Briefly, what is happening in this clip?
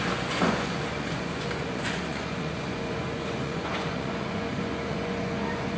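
Demolition work with an excavator-mounted Atlas Copco CC 1700 combi cutter crushing a concrete building: steady hydraulic machine noise with a constant hum, broken by a few sharp cracks of concrete and debris.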